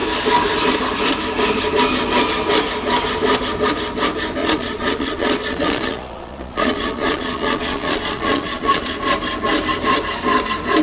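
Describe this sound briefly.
Abrafile rod-saw blade in a hand saw frame cutting metal.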